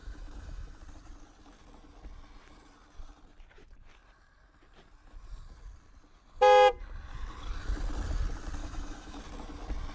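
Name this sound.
car horn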